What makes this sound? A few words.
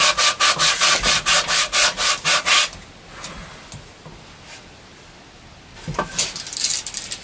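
hand saw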